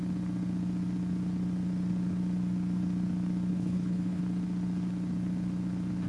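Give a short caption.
Steady low electrical hum from the chamber's sound system, unchanging throughout.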